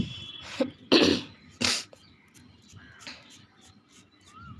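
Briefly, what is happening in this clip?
Birds calling.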